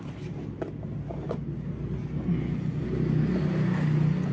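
Steady low hum of a motor vehicle's engine running nearby, growing louder near the end, with a few light knocks from a cardboard box being handled about a second in.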